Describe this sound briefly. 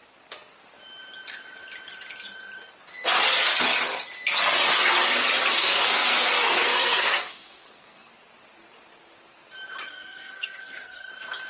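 Small electric motor of a toy radio-controlled boat running in several spells, stopping and starting, with a faint high whine while its propeller churns the water.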